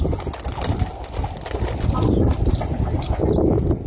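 Wind buffeting the microphone in uneven gusts, with a louder gust near the end, and faint short bird chirps high above it, a few about half a second in and more later on.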